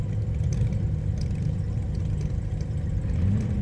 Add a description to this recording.
race the waves ... south prom bridlington ... dpa 4060s clipped to bag to mixpre3 ... cars and bikes moving from car park holding to beach ...